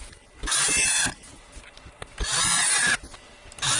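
Cordless drill driving screws through the end panel into the bed rails, in three short bursts of whirring, each under a second long.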